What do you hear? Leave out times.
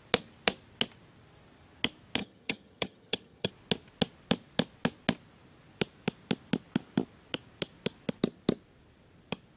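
Small hammer tapping thin bamboo sticks down into sandy ground.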